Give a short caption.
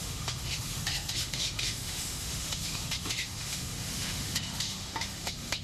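Metal spatulas scraping and clinking against a wok as fried rice is stir-fried and sizzles, many quick strokes over a steady low rumble.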